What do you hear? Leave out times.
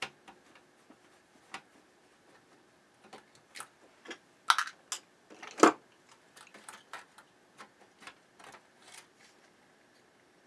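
Irregular clicks, taps and knocks of small parts being handled as the LCD display assembly is worked loose from the tuner's front-panel circuit board.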